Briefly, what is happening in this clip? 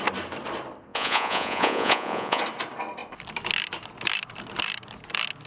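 Steel log chain rattling over the logs.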